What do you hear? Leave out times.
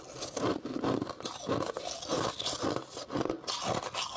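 Hard chunks of frosty white ice being bitten and chewed close to the microphone.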